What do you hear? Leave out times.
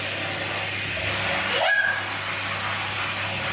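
Handheld shower head spraying water onto shampooed hair, a steady hiss of running water as the shampoo is rinsed out.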